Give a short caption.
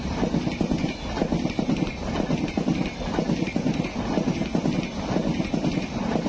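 WDP4D diesel-electric locomotive passing at speed.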